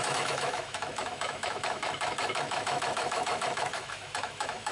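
Wilesco D32 model steam engine running with a rapid, even chuffing beat. About a second in the beat slows to roughly five or six a second and grows quieter as the steam valve is turned down.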